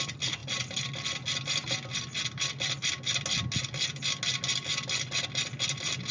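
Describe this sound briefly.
Small hand ratchet wrench clicking fast in three runs.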